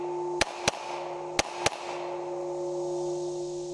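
Two double taps from a Glock 30 .45 ACP pistol, the shots of each pair about a quarter second apart, with the second pair about a second after the first. The steel IPSC target rings on a steady metallic tone between and after the shots, struck afresh by the hits.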